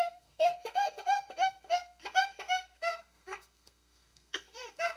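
A toddler laughing in a run of short, high-pitched bursts, about three a second, which falls off after about three seconds; three more laughs come near the end.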